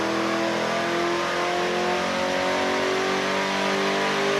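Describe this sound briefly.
Cammed Holden VY Commodore engine running on a chassis dyno.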